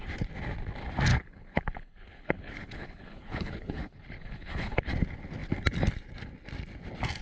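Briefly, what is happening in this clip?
Leaves and branches rustling and scraping against a person's clothing and gear, with irregular footsteps and twigs snapping, as they push through dense undergrowth.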